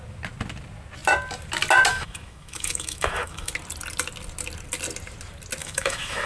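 A metal spoon scraping and knocking against a basin as wet passion fruit pulp and seeds are scooped into a blender jug. Two sharp knocks come about a second and a half and one and a half seconds in, the second the loudest, then softer clicks, scrapes and wet slops.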